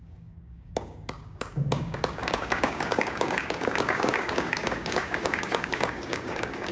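A small group of people applauding: a few scattered claps about half a second in, building into steady clapping that fades out near the end.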